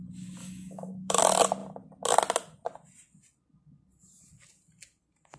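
A plastic toy vacuum being handled: two loud rattling clatters in the first half, then a few scattered light clicks and soft rustles.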